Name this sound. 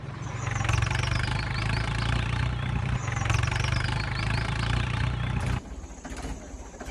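tractor engine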